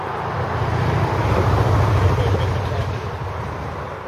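A motor vehicle passing by: a low rumble that swells to its loudest about two seconds in, then fades.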